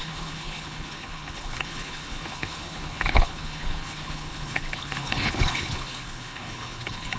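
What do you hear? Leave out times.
River water splashing and sloshing around a landing net held in the current, with a low steady hum underneath.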